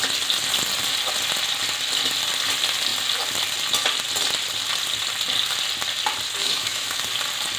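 Chunks of onion and green capsicum sizzling steadily in hot oil in a steel kadai, stirred with a spoon that clicks and scrapes against the pan now and then.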